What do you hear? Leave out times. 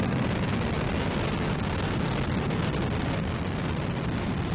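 Delta IV Heavy rocket climbing after liftoff, its three RS-68A engines giving a loud, steady, deep rumble of rocket exhaust.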